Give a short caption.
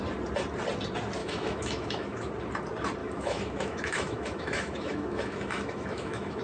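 Eating sounds of chocolates being chewed close to the microphone: irregular crunching and chewing with scattered sharp clicks, over a steady background hum.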